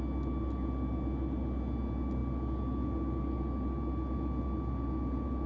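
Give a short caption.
Boeing 737 MAX 8's CFM LEAP-1B turbofan engines running at climb power, heard from inside the cabin. It is a steady, loud rumble and rush of air with a thin, constant whine from the engine fan on top.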